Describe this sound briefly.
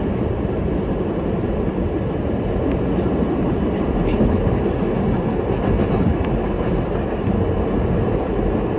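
Budd R32 subway car running at speed, heard from inside the car: a steady rumble of wheels on rail and motors, with a few sharp clicks here and there.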